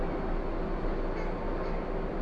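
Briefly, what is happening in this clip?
A New York City Subway R62A train on the 1 line, loud running and wheel-on-rail rumble in an underground station.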